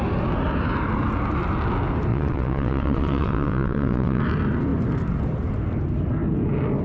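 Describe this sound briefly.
Two RAAF F-35A fighter jets' afterburning turbofan engines passing low overhead.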